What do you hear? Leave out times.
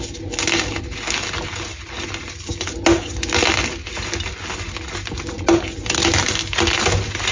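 Pigment-coated gym chalk block squeezed and crushed between fingers.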